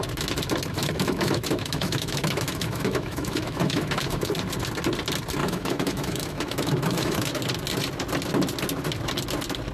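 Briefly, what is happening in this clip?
Heavy rain falling steadily, a dense patter of countless drops hitting a surface.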